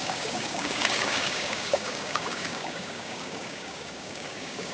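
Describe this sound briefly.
Sea surf: waves breaking and washing back.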